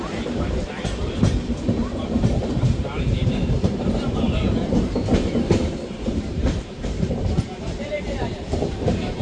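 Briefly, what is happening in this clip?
A moving train's wheels clicking over rail joints over a steady rumble.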